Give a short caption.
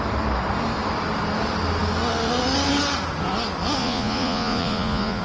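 Small two-stroke glow engine of a GV Mammoth nitro RC monster truck running as the truck is driven.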